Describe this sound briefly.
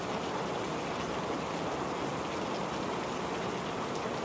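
Steady rain: a dense, even hiss of falling rain that does not change, with no separate drops standing out and no thunder.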